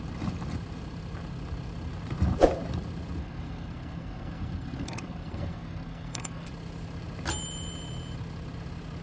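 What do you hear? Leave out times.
Range Rover Sport creeping slowly downhill on a loose rocky trail under hill descent control, its engine a steady low hum at little more than idle, with gravel crunching and ticking under the tyres.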